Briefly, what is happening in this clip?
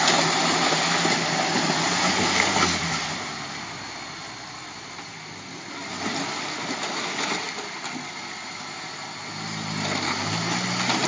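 A Land Rover Series 4x4's engine working under load off-road, with its tyres churning through mud and slush.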